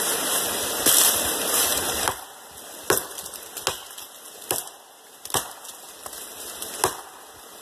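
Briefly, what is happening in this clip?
Hatchet chopping at the base of a small sapling.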